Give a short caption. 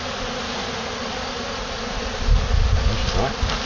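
Honeybees from a freshly hived swarm, apparently European dark bees, buzzing steadily around the hive, with a few low bumps and rumbles.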